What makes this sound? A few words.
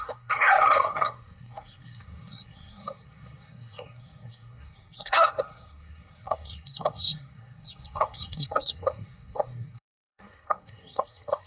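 chicken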